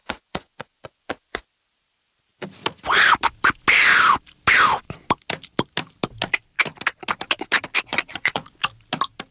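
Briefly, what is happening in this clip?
A voice making mouth clicks and pops.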